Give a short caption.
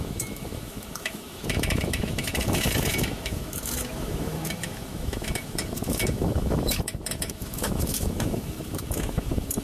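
Scattered sharp metallic clicks and clinks of hand tools on the gearbox mounting bolts under the vehicle, over a steady rumbling background that swells a couple of times.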